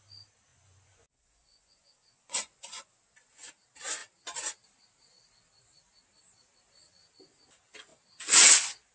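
Gritty scraping of a hand trowel working wet mortar and gravel: about six short scrapes in quick succession, then one louder, longer scrape near the end.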